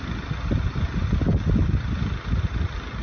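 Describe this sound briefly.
Diesel engine of a ten-wheel dump truck rumbling at low revs as it creeps forward with its bed tipped up, spreading a load of soil.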